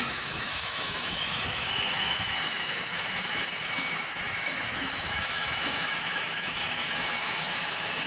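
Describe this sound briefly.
Handheld angle grinder with an abrasive disc held against a rickshaw wheel rim spinning in a lathe: a steady grinding hiss of disc on metal over the lathe's running.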